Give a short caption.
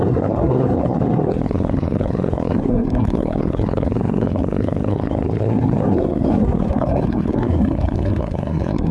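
BMW R1200GS boxer-twin engine running under way on a dirt trail.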